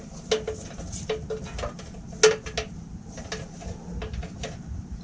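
Light, irregular clicks and taps as wires are handled and pushed into a hole in a steel frame rail. The loudest tap comes about two seconds in.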